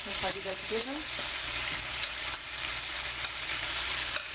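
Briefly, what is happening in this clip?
Fish pieces sizzling steadily in hot oil in a non-stick frying pan while a spatula stirs.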